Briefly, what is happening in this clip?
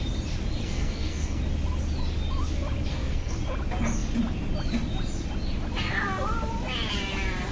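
Kitten meowing.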